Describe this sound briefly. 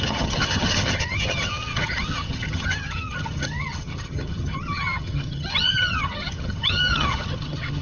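Newborn kittens mewing.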